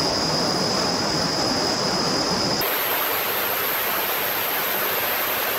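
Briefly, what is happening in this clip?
Homemade 28 kHz ultrasonic cleaner running, its piezoelectric transducer horn driving a water-filled saucepan.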